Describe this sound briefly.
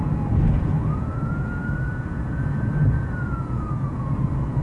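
Emergency-vehicle siren in a slow wail: rising quickly.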